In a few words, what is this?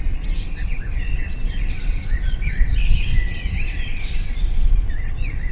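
birds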